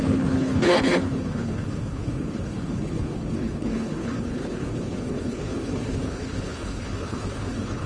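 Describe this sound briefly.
Traffic passing on a wet road, including a tractor-trailer going by close: tyre hiss and spray with engine sounds that rise and fall.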